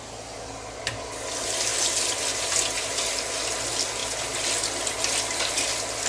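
Kitchen tap running into a sink while fresh cilantro is rinsed in a plastic colander. After a brief click about a second in, the water comes on and runs steadily.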